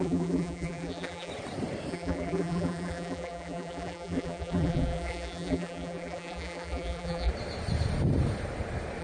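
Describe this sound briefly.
Wind buffeting the microphone in irregular rumbling gusts over a steady low outdoor hum.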